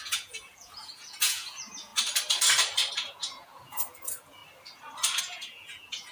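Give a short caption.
Irregular clicks and rattles of satellite dish parts being handled and fitted together: the LNB arm and its bracket knocking against each other.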